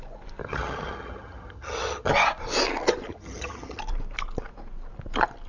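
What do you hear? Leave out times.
Close-miked chewing and wet mouth sounds of a man eating large sea snail meat pulled from the shell, with frequent sharp clicks throughout.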